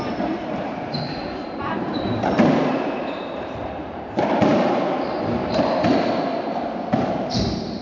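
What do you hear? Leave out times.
Doubles racquetball rally: the rubber ball smacking off racquets and the court walls at irregular intervals, each hit echoing in the enclosed court, with short high squeaks from shoes on the wooden floor.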